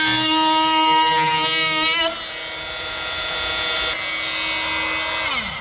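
Cordless oscillating multi-tool with a Starlock plunge blade cutting into a wooden plank around the edge of a mortise: a loud, steady, high buzzing whine. About one and a half seconds in it drops in level. Near the end the tool is switched off and its pitch slides down as it winds to a stop.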